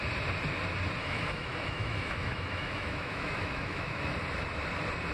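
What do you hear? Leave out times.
Steady running noise of an R160B subway car in motion, heard from inside the car: wheels on the rails and running gear making an even rushing rumble.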